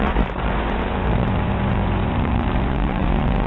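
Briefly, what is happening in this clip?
FPV racing drone's brushless motors and propellers buzzing under changing throttle, picked up on the drone's own video-link audio.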